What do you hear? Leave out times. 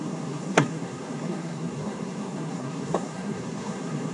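Honeybees buzzing around an open hive in a steady hum.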